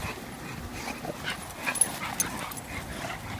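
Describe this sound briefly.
American bully puppies and adult dogs at play, with short high-pitched puppy whimpers and yips scattered irregularly throughout.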